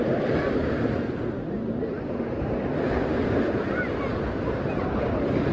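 Small waves breaking and washing up on a sandy beach, with wind noise on the microphone.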